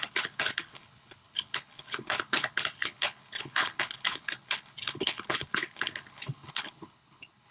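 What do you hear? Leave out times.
Tarot cards being shuffled and handled by hand.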